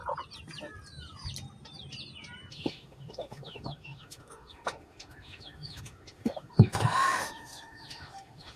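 Chickens clucking, with small birds chirping throughout and one louder, brief burst about seven seconds in.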